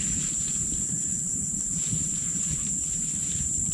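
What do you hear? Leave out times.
Steady high-pitched drone of insects in tropical forest, over the low rumble of a campfire burning close by.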